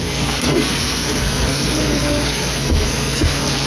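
Breakfast sausage links sizzling steadily in hot oil in a stainless frying pan, with a sharp click about half a second in and a couple of light knocks near the end.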